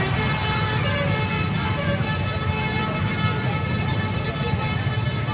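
Tour bus's multi-tone telolet horn sounding in held tones, over the rumble of motorbike engines and the voices of a crowd.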